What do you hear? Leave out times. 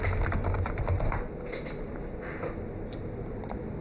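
Typing on a computer keyboard.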